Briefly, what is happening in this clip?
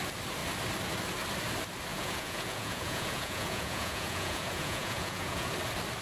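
Hailstorm with heavy rain: a dense, steady rush of rain and hailstones pelting the ground.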